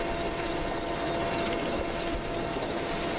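Helicopter in flight heard from on board: a dense, steady rush of rotor and turbine noise with a constant whine running through it.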